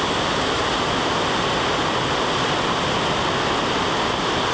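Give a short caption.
Steady rushing wind noise over a wing-mounted camera on an aerobatic biplane in flight, with the engine and propeller droning faintly underneath.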